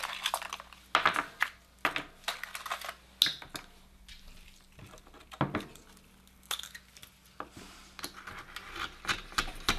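Akoya oyster shells knocking and clattering on a wooden cutting board as they are set down and handled, then a steel knife scraping and clicking against a shell as it is worked in to pry it open. Irregular sharp clicks and knocks with short scrapes between.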